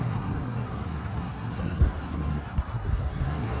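Steady low rumble of street traffic, with two short thumps about two and three seconds in.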